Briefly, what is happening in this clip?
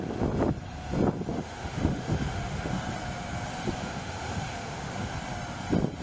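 Fire truck's Cummins ISM turbo diesel running.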